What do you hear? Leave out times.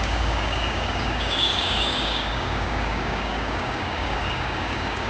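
Steady rumble of road traffic and vehicles.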